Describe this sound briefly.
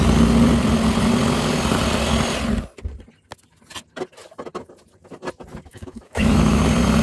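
Electric hand mixer whipping a white mixture in a bowl.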